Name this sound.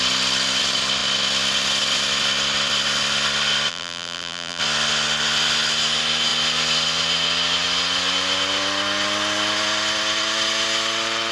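RC helicopter engine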